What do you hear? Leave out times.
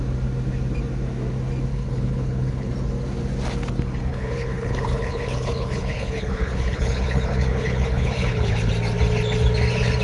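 Crawler bulldozer's diesel engine running steadily under load.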